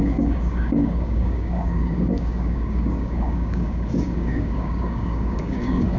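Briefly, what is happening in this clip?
Tobu 60000 series electric train running, heard from inside the front car.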